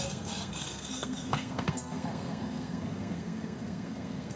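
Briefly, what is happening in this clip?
Hammer striking the steel yoke of a truck drive shaft's universal joint.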